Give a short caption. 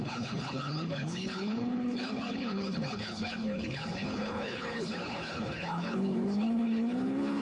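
Several race car engines revving hard on a dirt bilcross track, their pitch climbing and dropping again and again as the cars accelerate, shift and lift off for corners.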